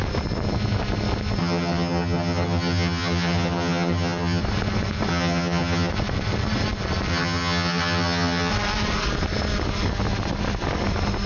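DJI Phantom quadcopter's electric motors and propellers running close to the on-board GoPro's microphone in flight: a loud, steady buzzing hum.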